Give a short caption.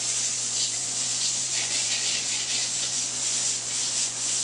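Beef, onions and tomatoes sizzling hard in a hot wok over a gas burner, with metal tongs scraping and tossing the food against the pan. A steady low hum runs underneath.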